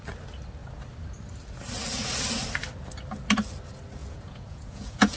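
Pressure-washer hose fittings and wand being handled with the machine off: a brief soft hiss about one and a half seconds in, a light knock about three seconds in and a sharp click near the end.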